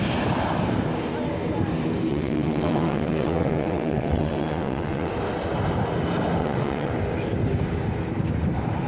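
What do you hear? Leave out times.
Airbus A320 jet engines during the landing rollout on the runway.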